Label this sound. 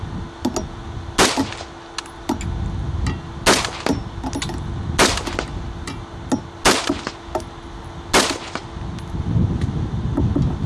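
rifle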